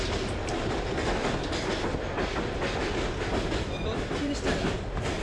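Passenger train under way, heard from inside a compartment with open windows: a loud, steady rumble with the clatter and rattle of wheels and carriage.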